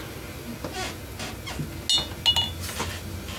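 Two short, light clinks about half a second apart as hard art supplies are handled on a craft table, amid faint handling noise.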